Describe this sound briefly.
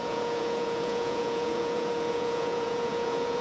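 CNC router spindle running with a steady high whine.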